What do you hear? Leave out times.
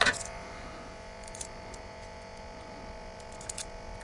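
Rummaging through fishing gear in a pickup truck bed.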